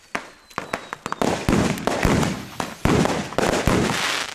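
Thrown China Böller firecrackers going off in a rapid series of sharp bangs. From about one and a half seconds in they thicken into dense crackling, with several louder bangs standing out.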